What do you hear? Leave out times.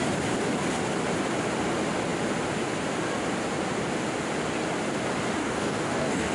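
Small lake waves breaking and washing on a sandy shore, a steady hiss of surf.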